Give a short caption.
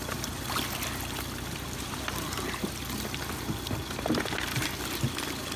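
Small boat's engine idling steadily.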